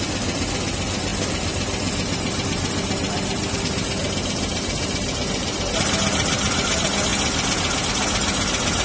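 Industrial multi-needle quilting machine running steadily, a dense mechanical hum and clatter from its row of stitching needles. It gets louder and brighter about six seconds in.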